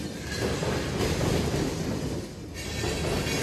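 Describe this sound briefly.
Freight train's covered hopper cars rolling past, steel wheels clattering on the rails.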